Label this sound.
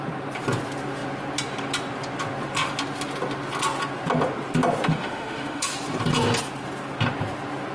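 oil pan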